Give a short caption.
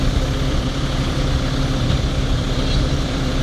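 Fire truck's diesel engine idling steadily, a constant even hum with no change in speed.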